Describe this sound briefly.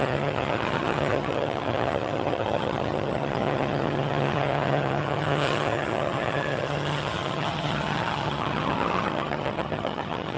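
Freight train of empty double-stack intermodal well cars rolling past, its steel wheels clattering steadily on the rails.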